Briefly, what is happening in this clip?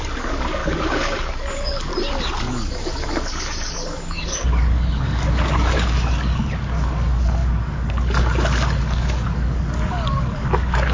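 Kayak paddle dipping and pulling through calm river water, with splashes and drips off the blades, and a few bird chirps.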